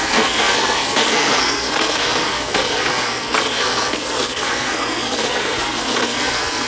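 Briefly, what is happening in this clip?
Battery-powered toy walking robot running: its motor and gears make a steady mechanical rattle as it walks, with a few sharp clicks along the way.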